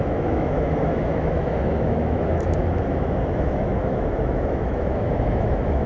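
Steady rumble of road traffic on a busy city street, engines and tyres running close by.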